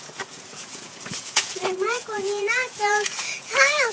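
A few footsteps on a concrete path, then from about two seconds in a young girl sings a tune in a high voice, holding notes and stepping between them.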